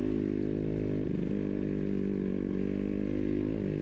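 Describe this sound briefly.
Motorcycle engine revving under load, its pitch rising and falling again and again as the throttle is worked.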